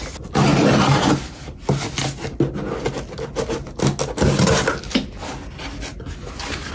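A package being cut open with scissors and pulled apart: irregular rasping, scraping strokes, the loudest about half a second in, with a few sharp clicks and snaps around the middle.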